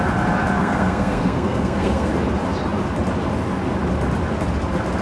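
Steady low rumble of a JR Central 211 series 5000 electric train heard from inside the car, with a faint whine that fades out about a second in.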